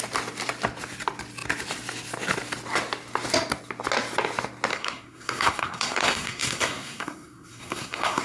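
Sheet of white paper rustling and crinkling in short, irregular crackles as it is bent and folded by hand, with a brief pause near the end.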